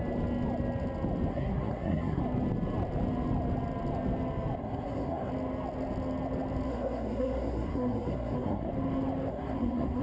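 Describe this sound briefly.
Fire truck siren heard from the outside of the moving truck over heavy wind rush: its pitch sinks slowly through the first part.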